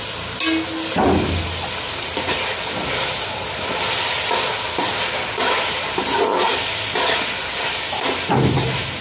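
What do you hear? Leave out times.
A slotted metal spoon stirring diced potatoes into thick masala gravy in a metal kadhai, with irregular scrapes and clinks against the pan over a steady sizzle from the cooking gravy.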